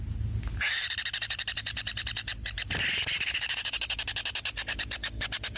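Kingfisher nestlings calling from inside the nest cavity: a fast, buzzy rattling trill of about ten pulses a second that runs on without a break. It swells about a second in and again near the middle.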